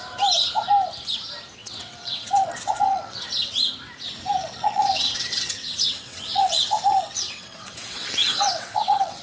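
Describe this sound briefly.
Several birds calling and chirping at once.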